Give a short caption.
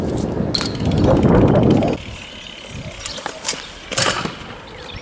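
BMX bike tyres rolling over stone paving.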